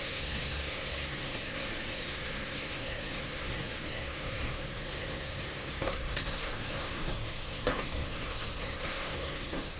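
Tomatoes, onions and green chillies sizzling in hot ghee and oil in a pressure cooker pan, a steady frying hiss. A metal slotted ladle stirring them knocks against the pot a few times in the second half.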